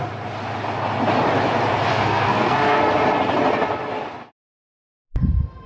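EMD WDP-4B diesel locomotive passing at speed with an express, a loud rush of engine and wheel noise that cuts off abruptly about four seconds in. After a moment of silence a much quieter, steadier rail sound begins near the end.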